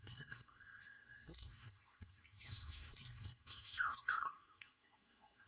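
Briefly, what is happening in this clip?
A bird chirping over and over.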